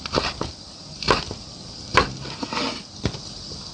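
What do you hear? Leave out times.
A steel cleaver chopping long green chili peppers on a wooden chopping board.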